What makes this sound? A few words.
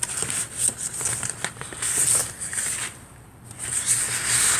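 paper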